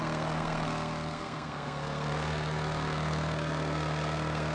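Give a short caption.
Small wooden boat's engine running steadily under way.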